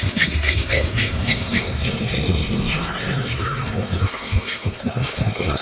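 A cricket chirring in a steady, high, even tone, with a low rumble during the first four seconds.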